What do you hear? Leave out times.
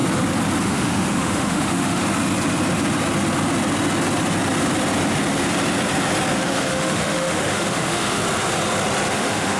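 WD115 Pro rice combine harvester running as it cuts and threshes rice: its engine and threshing gear make a loud, steady mechanical noise.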